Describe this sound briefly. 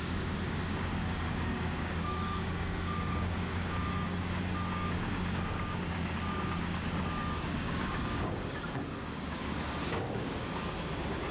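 Heavy diesel earthmoving machinery runs steadily.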